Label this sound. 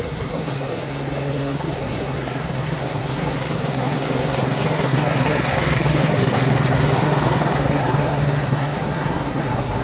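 engine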